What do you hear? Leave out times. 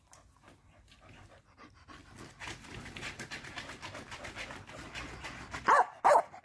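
Dog panting rapidly.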